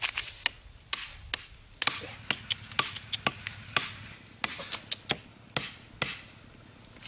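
Bamboo stake being hammered into dry ground with the back of a heavy bush blade: a string of sharp, irregular knocks, some in quick pairs.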